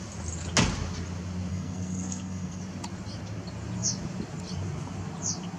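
Vehicle engine idling with a steady low hum. A single sharp click comes about a second in, and two short high chirps come later.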